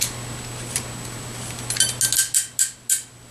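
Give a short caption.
Hand crimp tool for HDMI field-termination connectors clicking sharply and irregularly, a dozen or so times, as its handles are squeezed to crimp the connector's metal shield down onto the cable.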